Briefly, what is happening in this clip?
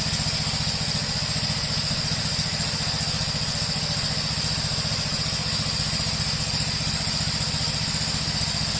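Gravely tractor engine running steadily at constant speed after a cold start in freezing weather, with its choke off.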